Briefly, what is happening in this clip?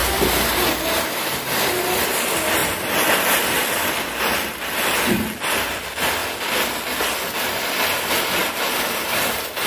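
Match chain reaction burning: rows of safety-match heads flaring one after another, giving a continuous hiss with fine crackles.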